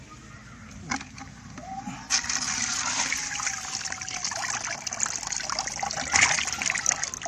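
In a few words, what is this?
fish splashing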